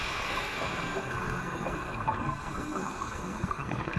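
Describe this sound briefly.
Underwater bubbling and hiss of scuba divers' exhaled air streaming from their regulators, with an irregular crackle of bubbles.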